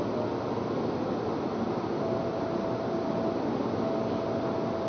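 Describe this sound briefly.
Seibu 2000 series electric train standing at a platform with its doors open, its onboard equipment running with a steady hum and faint steady tones.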